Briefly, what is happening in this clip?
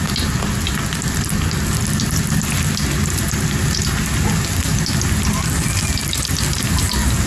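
Vegetable spring rolls sizzling and crackling as they fry in hot oil in a wok: a steady hiss dotted with many small pops.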